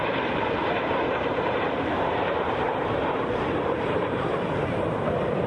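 Jet engines of the Frecce Tricolori formation, Aermacchi MB-339 jet trainers, flying overhead: a steady, loud jet noise with no breaks.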